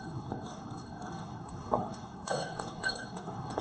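A spoon clinking and scraping against a small glass bowl while a tapenade, panko breadcrumb and oil mixture is stirred: scattered light taps, with the sharpest clink about two and a half seconds in.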